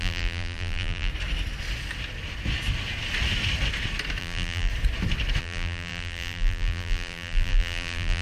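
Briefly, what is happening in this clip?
Wind buffeting the microphone, with choppy waves washing and splashing against a layout boat's hull alongside its tender.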